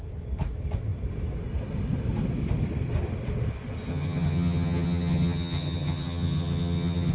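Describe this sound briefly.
Class 350 Desiro electric multiple unit running past along the platform: a steady, heavy rumble of wheels on rails.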